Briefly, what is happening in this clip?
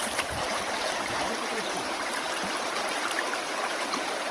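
Taiga river water flowing, a steady even rush.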